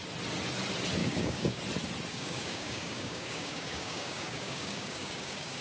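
Steady rushing noise of cyclone wind and heavy rain, with a louder low surge about a second in.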